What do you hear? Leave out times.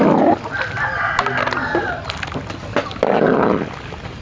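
Chickens calling, with a rooster crowing.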